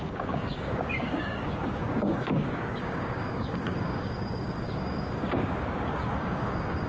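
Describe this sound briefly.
Steady outdoor background hiss with a few sharp clicks and knocks of a key and handle being worked at an apartment front door.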